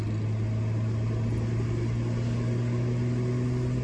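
Chevrolet A20 pickup's six-cylinder alcohol engine running steadily while driving, heard from inside the cab as a constant low drone with road noise.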